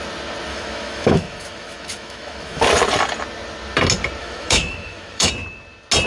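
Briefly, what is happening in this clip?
Hammer blows on a spanner clamped to a bolt welded onto a staked U-joint bearing cap, knocking at it to pull the cap out of the yoke: about six sharp metal strikes, the later ones ringing.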